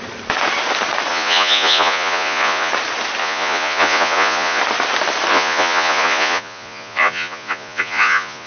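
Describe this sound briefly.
A clay lid clacks down onto a clay roti pan.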